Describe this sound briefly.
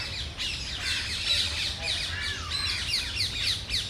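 Birds chirping in a dense chorus, many short calls sweeping downward in quick, overlapping succession, over a low steady rumble.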